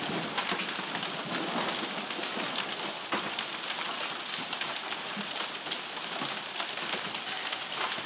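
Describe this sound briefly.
Heavy hail and rain falling onto a lawn, a concrete walkway and a house: a loud, steady hiss of rain with many sharp ticks of hailstones striking.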